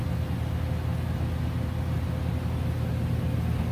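Steady low rumble with a faint, steady hum above it, cutting off suddenly near the end.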